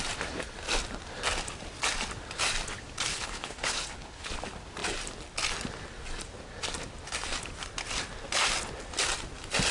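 Footsteps through a thick layer of dry fallen leaves on a forest floor, at a steady walking pace of about two steps a second.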